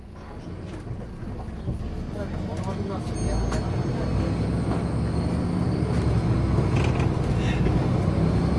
Soundscapes > Urban
amb bus roma italy kengwai cct
Journey on a bus in Rome. Recorded with a Zoom H1n, low-cut at 80 Hz. 22/10/2025 – 3:00 PM